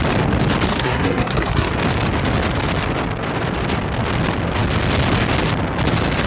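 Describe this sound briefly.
Wind buffeting a Samsung Galaxy S5's microphone.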